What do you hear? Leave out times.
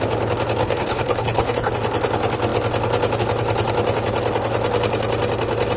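Domestic sewing machine running steadily, its needle stitching in a fast, even rattle over a motor hum, as a free-motion meander is quilted through layers of cotton and batting with a darning foot and the feed dogs lowered.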